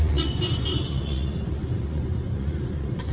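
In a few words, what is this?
street traffic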